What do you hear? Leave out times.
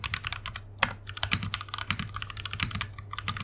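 Fast, continuous typing on a custom 60% mechanical keyboard with lubed Gateron Milky Top Black linear switches, a polycarbonate plate, DSA keycaps and a clear plastic case. Dense key clicks with a few short pauses.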